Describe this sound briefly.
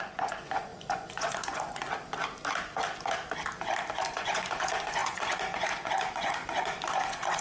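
Wire balloon whisk beating thin milk pancake batter in a plastic bowl: a rapid, fairly even run of clicks and taps as the wires strike the bowl, with the wet slap of the stirred batter, while boiling water is poured in a thin stream to scald the batter.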